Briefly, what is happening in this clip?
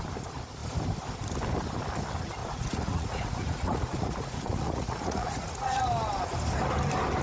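Wind buffeting the microphone aboard a small fishing boat.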